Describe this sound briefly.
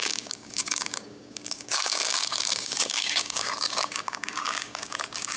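A foil Pokémon booster pack being torn open and crinkled by hand.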